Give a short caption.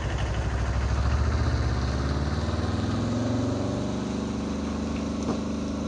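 A vehicle engine idling close by with a steady low throb.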